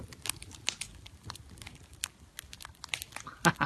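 Burning wood crackling and popping in an upright split-log fire (a Swedish torch): irregular sharp pops throughout, with a louder cluster about three and a half seconds in.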